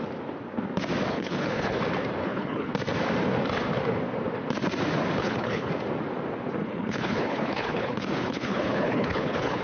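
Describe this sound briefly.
Aerial firework shells bursting one after another in a dense barrage of loud bangs, the echoes of each running into the next.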